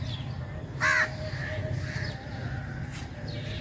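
A bird calls once, a short harsh call with a falling pitch about a second in, over a faint low background hum.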